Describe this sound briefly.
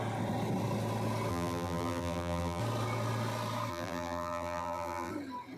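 JCB 3DX backhoe loader's diesel engine working under load as the machine pushes and spreads soil with its front bucket.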